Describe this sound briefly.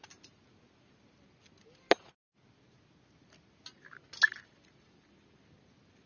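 Raw hen's eggs being cracked one at a time with a knife blade and emptied into a steel bowl.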